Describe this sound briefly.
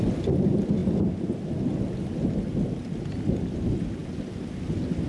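Rolling thunder from a passing thunderstorm system over steady rain.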